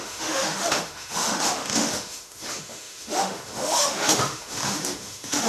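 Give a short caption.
Camouflage fabric paintball gear bag being handled and closed: a run of irregular rustling and scraping strokes as the nylon body and moulded plastic lid are pulled over and pressed down.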